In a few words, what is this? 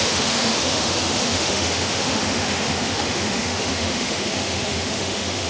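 stream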